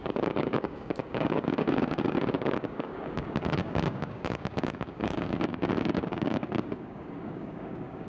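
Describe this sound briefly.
Aerial firework shells bursting in quick succession.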